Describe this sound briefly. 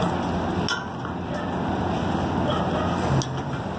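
Scattered metallic clinks and scrapes of a wrench and socket handled against the steel tie-down anchor head, as the strap's tension bolt is worked loose.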